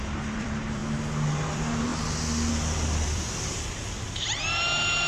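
DeWalt DCW600B 20V brushless cordless compact router switched on about four and a half seconds in, its motor spinning up in a fast rising whine that settles into a steady high-pitched whine. Before it starts there is only a low steady rumble.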